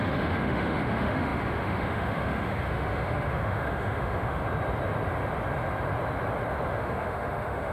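Tokaido Shinkansen train running across a steel truss railway bridge: a steady rumble and rush of noise that slowly fades.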